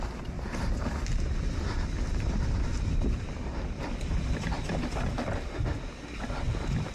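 Mountain bike running downhill on a trail: tyres rumbling over dirt and features, with frequent clicks and rattles from the bike and wind buffeting the microphone.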